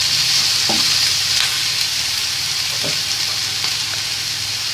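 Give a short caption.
Chopped onion, ginger and green chillies sizzling steadily as they fry in oil in a nonstick frying pan, stirred with a wooden spatula that knocks against the pan now and then.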